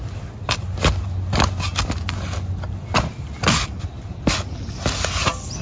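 Trench shovel being driven into grassy, sandy soil: a handful of sharp crunching chops as the blade cuts in, mostly in pairs about half a second apart.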